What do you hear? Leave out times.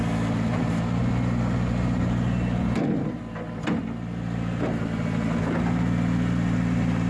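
Mustang skid-steer loader's engine running steadily, its note shifting a few times as the machine drives and raises its loader arms.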